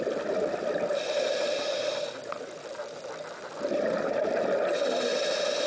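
Scuba diver breathing through a regulator: a hissing inhalation through the demand valve, then a rush of exhaled bubbles, a second hissing inhalation and another rush of bubbles near the end.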